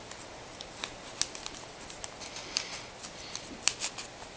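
Folded paper of a modular transforming origami ring being twisted in the hands: faint, scattered papery clicks and crinkles as the folded units slide against each other.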